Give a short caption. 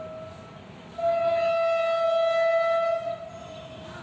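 Horn of a Philippine National Railways diesel locomotive sounding as the train approaches.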